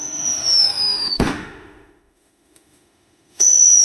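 Whistling firecrackers: a loud, high whistle that falls slightly in pitch for just over a second, ending in a sharp bang that dies away over about half a second. Near the end a second firecracker starts the same whistle.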